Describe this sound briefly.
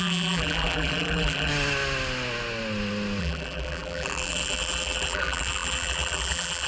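Racing kart engine heard from onboard.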